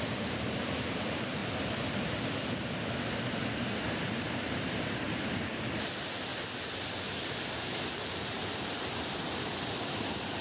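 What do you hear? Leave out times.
Water pouring over a lake's overflow weir in a steady, loud rush.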